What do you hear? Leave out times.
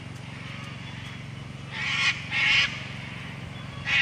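A crow cawing.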